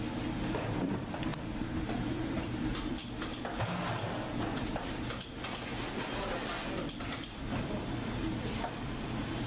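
Steady low hum of kitchen machinery, with scattered light knocks and clicks from hands and a bowl working stainless steel mixing bowls.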